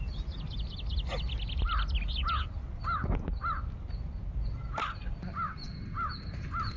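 A crow cawing repeatedly in two runs of about four calls each, with a small bird twittering rapidly in the first couple of seconds. Two sharp clicks cut through about three and a half and five seconds in.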